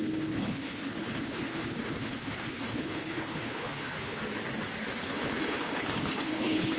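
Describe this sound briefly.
Märklin model trains running on sheet-metal track: a steady rumbling whirr of wheels and small motors.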